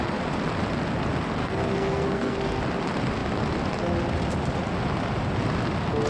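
Fast-flowing mountain river water rushing steadily.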